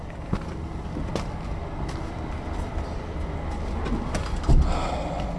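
People clambering through the debris of a burned-out house: scattered crunches and clicks of charred wood and rubble underfoot over a low rumble of handheld-camera handling. A heavy thump comes about four and a half seconds in.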